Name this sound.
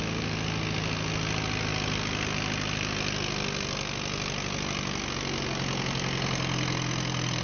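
tractor engine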